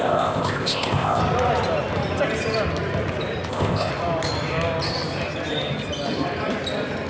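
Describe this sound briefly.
Indistinct chatter of volleyball players echoing in a large gymnasium, with scattered short thuds such as balls bouncing on the hardwood floor.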